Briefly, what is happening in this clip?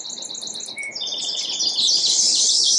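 Several small songbirds chirping and twittering over one another in a dense, near-continuous chorus, with a couple of brief lulls.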